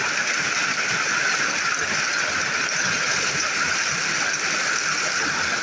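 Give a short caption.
Heavy hailstorm with rain: hail and rain pouring down and pelting the ground, a dense, loud, steady patter that does not let up.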